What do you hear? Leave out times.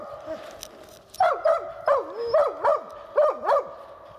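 Laika hunting dogs barking in bursts of a few barks at a time, with short pauses between the bursts.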